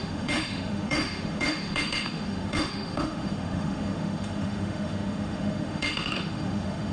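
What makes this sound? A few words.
hammer on anvil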